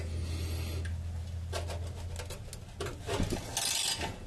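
A ratchet and wrench straining on seized, rusted exhaust flange bolts: faint scattered clicks, then a louder rasping creak about three and a half seconds in as a rusted bolt is forced.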